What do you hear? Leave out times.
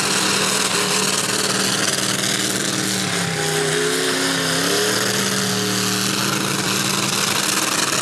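Rat rod doing a burnout: its engine held at high revs with the revs dipping and climbing back a couple of times, over the steady hiss of the rear tyres spinning and smoking on the pavement.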